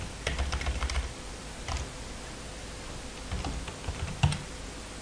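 Computer keyboard typing: a handful of separate, faint keystrokes spread out over a few seconds.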